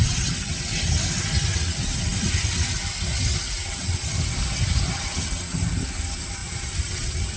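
Twin Honeywell TFE731 turbofans of a Raytheon Hawker 800XP business jet running steadily, heard as a fluctuating low rumble under an even rushing hiss.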